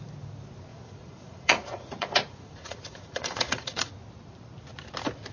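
Sharp, irregular clicks and clacks of small hard objects being handled: a quick run of about a dozen, starting about two seconds in, and one more near the end, over a low steady hum.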